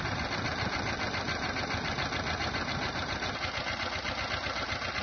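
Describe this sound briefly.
Small motor of a miniature DIY model tractor running steadily with a rapid rattling buzz as the toy drives along.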